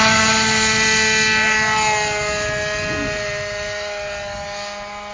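Atlas trainer model airplane's small piston engine running at a steady high pitch as the plane takes off and climbs away, fading gradually as it gets farther off.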